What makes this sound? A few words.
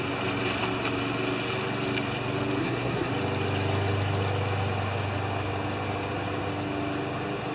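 engine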